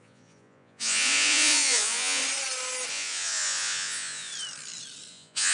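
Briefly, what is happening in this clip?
Corded handheld grinder with a cutting disc cutting the sheet metal of a Nissan 240SX's front fender, its whine wavering as the disc bites. It runs in bursts.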